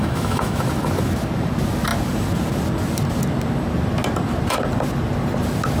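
A handful of small, sharp clicks and ticks from a hand screwdriver and small screws working against a circuit board on an aluminium cabinet frame, over a low steady room hum.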